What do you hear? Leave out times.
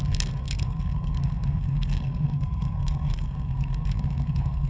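Road bicycle riding at speed: a steady low rumble of wind buffeting the bike-mounted camera's microphone and tyre noise on asphalt, with scattered light clicks and rattles from the bike.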